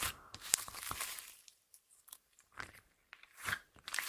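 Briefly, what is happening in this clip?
Clear slime loaded with glitter and sequins being kneaded, folded and stretched by hand: dense, irregular sticky crackles and squelches.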